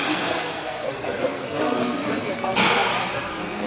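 Indistinct voices of people talking in a large room, with a brief louder noise about three seconds in.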